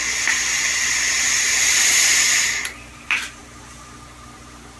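E-cigarette rebuildable tank atomizer (Moonshot 24 RDTA) with dual Clapton coils firing at 65 watts during a long draw: a steady sizzling hiss of air and vaporising e-liquid that grows slightly louder and stops about three seconds in. Sharp pops come at the start, half a second in, and once more just after the hiss stops.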